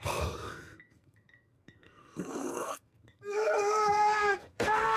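A man screaming in rage, wordless. Breathy gasping huffs come first, then two long, loud held screams in the second half, the second the loudest.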